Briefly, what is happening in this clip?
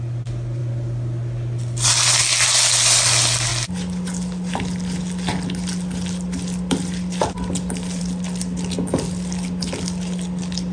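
Minced chicken filling being worked by hand in a stainless-steel bowl after a spoonful of paste is added: scattered soft clicks and taps against the bowl, over a steady low hum whose pitch shifts several times.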